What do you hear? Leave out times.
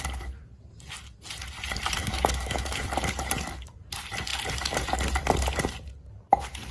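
Hand grinding of dry fruits and spices with milk into a thick paste: a wet rubbing and scraping with irregular small knocks. This is the slow rubbing stage, grinding the paste fine enough to strain through cloth.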